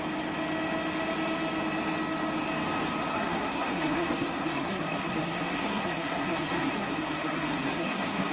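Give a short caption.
Scania DC13 six-cylinder diesel engine of a self-propelled drum wood chipper running steadily with no wood being fed, with a steady whine of several tones over the engine noise.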